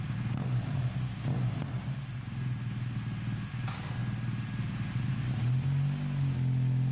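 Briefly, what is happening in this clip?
BMW R1200 GS boxer-twin engine running through a Zard carbon slip-on silencer with its dB killer removed, the rear wheel spinning on a dyno.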